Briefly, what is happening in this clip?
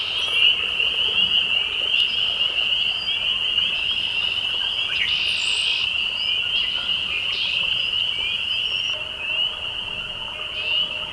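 Spring peeper breeding chorus: many males calling at once, their short, slightly rising peeps overlapping into a continuous high-pitched band of sound.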